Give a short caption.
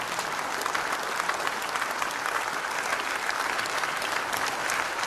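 Concert audience applauding.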